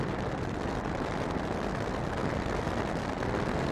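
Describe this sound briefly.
Steady rush of wind over the onboard camera of a model airplane gliding with its propeller stopped, with no motor sound.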